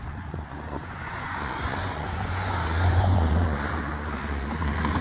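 Wind rushing over the microphone during a bike ride, with a motor vehicle's low hum swelling to its loudest about halfway through and then easing off.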